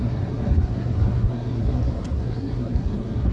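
Outdoor background rumble: a low, uneven rumble with a few faint knocks and no speech.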